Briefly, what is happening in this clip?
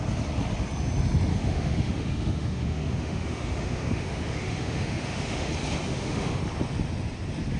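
Wind buffeting the microphone with a steady low rumble, over water washing against the jetty and the harbour shore.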